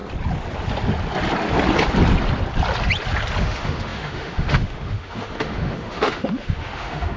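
Wind buffeting the microphone over the sound of sea water sloshing and slapping against a boat's hull, with a few short knocks and splashes.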